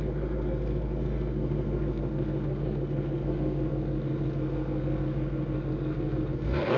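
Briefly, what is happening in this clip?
2024 Ford Mustang GT's 5.0-litre V8 through a Corsa Extreme active cat-back exhaust with a double H-pipe, running a steady cold-start high idle.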